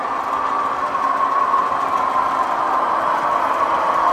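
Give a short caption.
ESU sound decoder in a Piko H0 class 612 Regio-Swinger model playing the diesel railcar's engine sound through its small speaker, with the model's wheels rolling on the track. It grows louder as the train nears.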